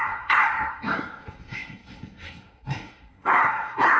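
Small Pomeranian barking, a run of sharp, high yappy barks about two a second, loud at first, softer for a moment in the middle, then loud again near the end.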